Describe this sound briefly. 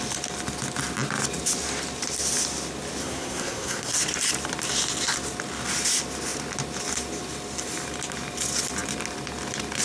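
Origami paper being folded and creased by hand: irregular crinkling and rustling of the paper, with short sharp crackles and scratches as the folds are pressed flat.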